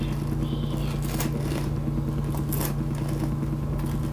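Hands handling small objects on a tabletop: a few short, crisp handling noises, the loudest about one and a half seconds in and again near three seconds, over a steady low hum.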